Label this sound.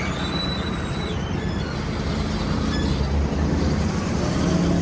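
vehicle engine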